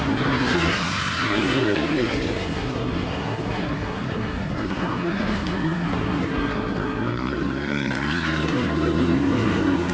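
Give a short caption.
Motocross dirt bike engine heard from on board while riding a track, revving up and down over and over as the rider accelerates, shifts and backs off.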